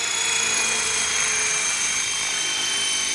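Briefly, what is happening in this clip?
Align T-Rex 450 electric RC helicopter flying at low rotor speed, its motor and drive whine over the rotor noise.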